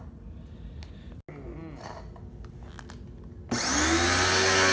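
A few light clicks, then about three and a half seconds in an electric pressure washer switches on: its motor and pump spin up quickly and run with a steady whine at reduced power through a triac speed controller, pushing water into a hose with a pressure gauge on it.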